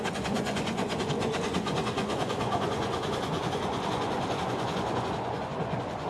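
Carriages of a 10¼-inch gauge miniature steam train rolling past on the rails with a fast, even clatter, thinning out as the last carriage passes about five and a half seconds in.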